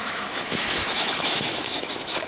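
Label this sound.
dog paws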